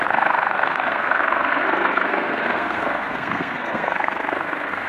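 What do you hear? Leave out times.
AgustaWestland AW149 twin-turbine helicopter descending to land.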